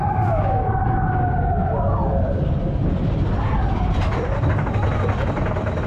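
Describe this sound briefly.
Big Thunder Mountain mine-train roller coaster running along its track with a steady low rumble and rattle.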